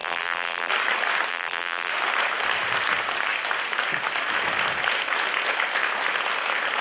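Audience applauding in a hall, easing off a little near the end.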